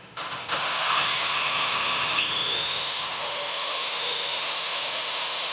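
Parrot AR.Drone quadcopter's four electric motors and propellers starting up about half a second in, then running with a steady, high whir as the drone lifts off and hovers.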